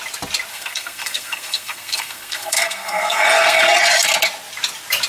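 Mattel Rolling Ball Clock running on its mains synchronous motor: light, regular clicking from the mechanism, about three a second, with a louder whirring rattle lasting about a second and a half midway.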